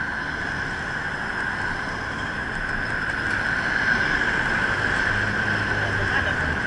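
City street traffic heard while cycling alongside it: a steady rush of wind and road noise, with vehicle engines humming past and a low engine hum growing stronger in the second half.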